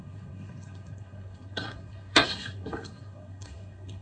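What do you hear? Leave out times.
A spatula scraping and tapping against a wok and a ceramic bowl as cooked pumpkin is scooped out, in irregular clinks and scrapes, over a steady low hum.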